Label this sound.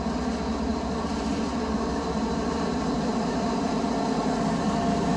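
diesel locomotive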